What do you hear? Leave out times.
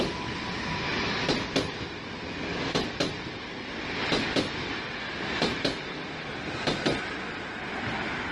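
Two coupled Newag Impuls 45WE electric multiple units accelerating past.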